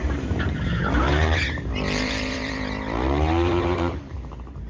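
A high-revving engine sweeps up and down in pitch several times, with tyre skid noise about one and a half seconds in. The engine drops away near the end.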